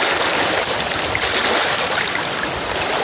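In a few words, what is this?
lake waves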